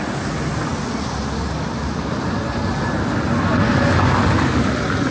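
Road traffic noise with a car driving slowly past close by, loudest about four seconds in.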